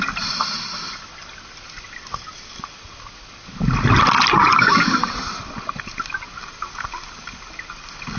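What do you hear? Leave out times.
Scuba diver breathing through a regulator underwater.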